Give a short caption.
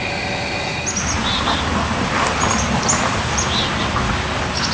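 Outdoor natural ambience: short high bird chirps scattered over a steady background hiss.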